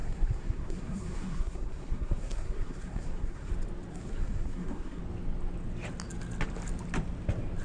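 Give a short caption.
A boat motor hums steadily at a low, even pitch under wind rumbling on the microphone.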